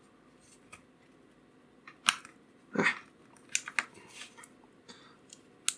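Small metal parts of a mini flashlight's switch assembly being handled and fitted back together close to the microphone: a few sharp, light clicks and short scrapes at irregular intervals, with a quick pair of clicks near the end.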